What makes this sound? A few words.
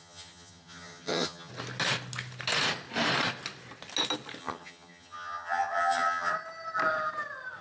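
rooster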